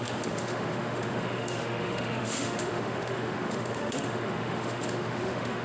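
Small clicks and scrapes of a screwdriver and stiff 12-gauge copper wire being worked under the screw terminals of a 20 amp outlet, with a few sharper clicks scattered through, over a steady hiss.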